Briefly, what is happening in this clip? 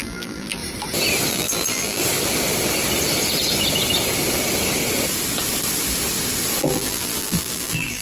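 Eggs cooking in a frying pan on a camp stove, with sharp clicks and knocks of eggshells and a utensil against the pan.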